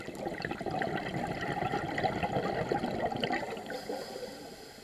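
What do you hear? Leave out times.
Underwater sound of a scuba dive.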